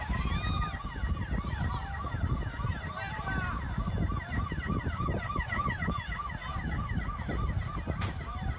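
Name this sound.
siren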